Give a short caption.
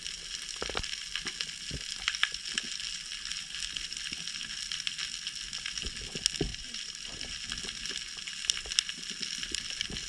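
Underwater reef ambience heard through a diving camera: a steady high crackle of many tiny clicks, typical of snapping shrimp, with scattered low knocks and rushes of water as the diver swims.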